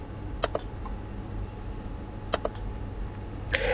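Two faint computer mouse clicks about two seconds apart, each a quick double tick of press and release, against near-silent room tone.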